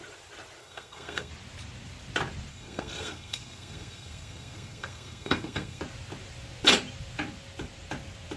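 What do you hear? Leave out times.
Irregular clicks and taps of hand work as insect screen mesh is fitted into a screen-enclosure frame.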